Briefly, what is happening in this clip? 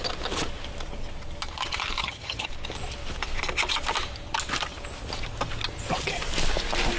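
Sharp clicks and rattles of a scoped hunting rifle being handled, its box magazine pushed into place.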